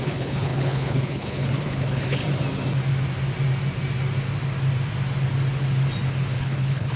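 Steady low rumbling hum of a charcoal roasting drum with its fire burning high.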